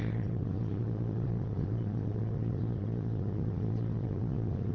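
Steady low hum of a shop's room tone, with nothing else standing out.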